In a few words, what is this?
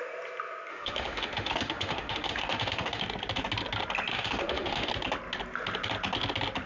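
keyboard typing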